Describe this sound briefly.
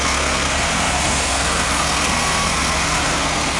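Diesel engine of a small tracked crawler running steadily under load as it tows a heavy 22-ton truck through mud. It makes a constant deep drone with a broad wash of noise over it.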